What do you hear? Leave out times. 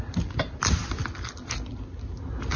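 Hands squishing, poking and stretching a thick pink slime mixed with small beads, making irregular sticky pops, clicks and crackles.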